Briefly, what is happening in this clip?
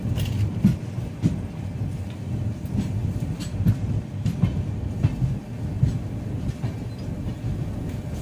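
Passenger train coaches running along the track, heard from the doorway of a moving coach: a steady low rumble with frequent irregular clacks and knocks as the wheels pass over the track.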